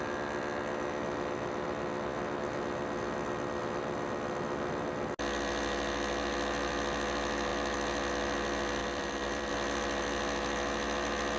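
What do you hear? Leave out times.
Powered paraglider (paramotor) engine and propeller running at a steady pitch, heard close from the flier's position.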